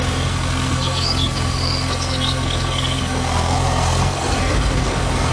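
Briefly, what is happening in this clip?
An engine idling steadily, a loud low drone with a constant pitch.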